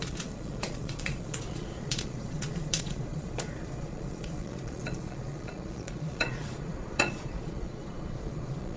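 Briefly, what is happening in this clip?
Fenugreek seeds sizzling in hot mustard oil in a small frying pan, with sharp pops and clicks scattered throughout, over a steady low hum. The seeds are being fried until they turn dark red, the tempering step for a radish pickle.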